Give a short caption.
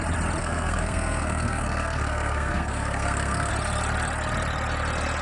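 A vehicle engine running steadily, with a continuous low hum.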